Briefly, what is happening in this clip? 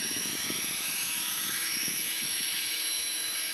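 Radio-controlled scale model Hughes 500 helicopter flying, its motor and rotors giving a steady high-pitched whine whose pitch sweeps up and down as it passes.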